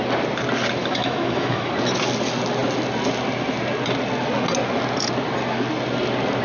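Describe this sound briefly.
Egg-and-cabbage omiyaki cakes sizzling in a hot griddle pan with round wells.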